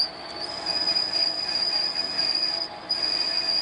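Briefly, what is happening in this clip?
Metalworking lathe running while a parting tool plunges into a turning piston to cut its ring groove.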